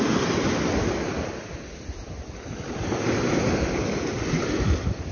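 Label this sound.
sea waves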